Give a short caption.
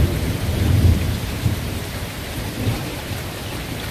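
Steady rain falling, with two long rolls of low thunder rumbling through it.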